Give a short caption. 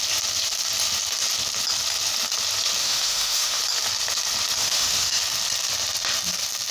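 Chopped onion, garlic, ginger and green chillies sizzling steadily in hot oil in a pressure cooker, with scattered sharp crackles and pops.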